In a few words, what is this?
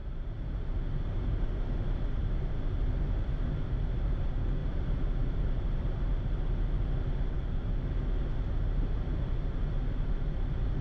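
airliner cockpit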